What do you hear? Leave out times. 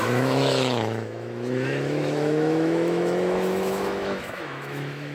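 Race-prepared Mini's engine pulling hard out of a hairpin under full throttle.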